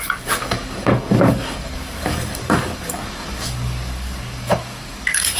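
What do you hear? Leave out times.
Clicks, clinks and taps of metal parts as the sections and tool heads of a screw-together survival stick are handled and fitted.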